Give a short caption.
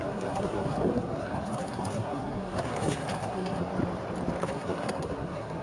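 1993 Club Car DS golf cart running along a paved path, with a steady whine and a few sharp rattles and knocks from the cart.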